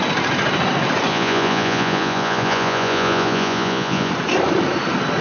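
Steady rushing noise of road traffic passing close by, with a couple of brief sharp clicks about two and four seconds in.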